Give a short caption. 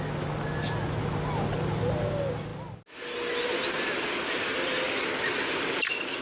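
Bicolored wren calling.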